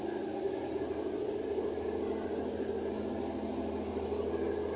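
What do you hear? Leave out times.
Steady drone of an Amazon river passenger ferry's engines heard on its open deck: a constant low hum with a rushing hiss over it.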